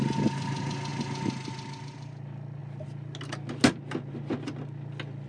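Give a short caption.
A 1994 Subaru Sambar van's 660 cc four-cylinder engine idling steadily, heard inside the cabin.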